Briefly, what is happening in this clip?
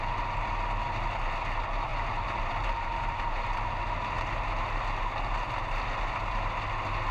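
B-Mod dirt-track race car's V8 engine running at a low, steady idle, heard from inside the cockpit.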